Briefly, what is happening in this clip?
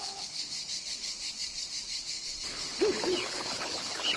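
Stream water splashing and trickling steadily.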